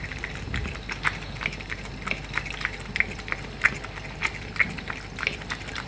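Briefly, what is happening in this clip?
A cat lapping water from a thin trickle running from a sink tap.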